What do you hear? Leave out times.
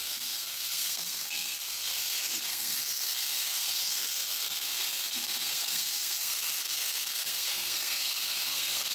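Pieces of fish sizzling as they fry in hot oil in a wok.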